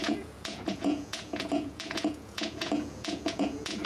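Brushed electric motor being burned out on an overloaded mains supply, giving out irregular sharp snaps and crackles, several a second, each with a short buzz: electrical arcing in the failing motor.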